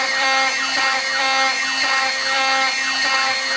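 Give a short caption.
CNC router spindle with a small end mill climb-milling a round hole in aluminium plate at 0.03 in depth of cut. A steady spindle whine sits under the hiss of an air-blast nozzle, and the cutting tone rises and falls over and over as the tool circles the hole.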